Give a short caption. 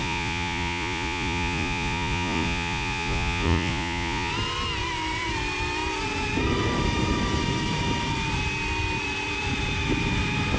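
Small quadcopter drone's electric motors and propellers whining, heard from the drone's own camera: several steady tones that waver up and down in pitch as the throttle changes.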